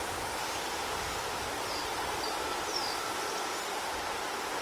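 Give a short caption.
Steady outdoor background hiss of a wetland.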